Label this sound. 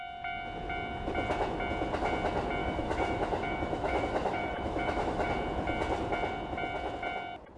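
level crossing bell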